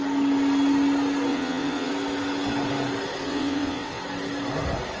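Countertop blender running on the puree setting, blending a thin red liquid, its motor giving a steady hum over a rushing whir.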